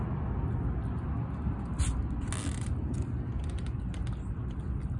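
Cat chewing and smacking wet food from a bowl: scattered small wet clicks, with a brief louder rustle about two and a half seconds in.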